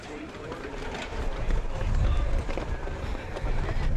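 Wind buffeting the microphone: a low, rumbling noise that grows stronger about halfway through, under faint background voices.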